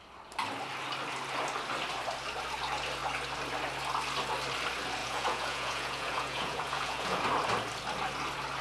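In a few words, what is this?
boiling water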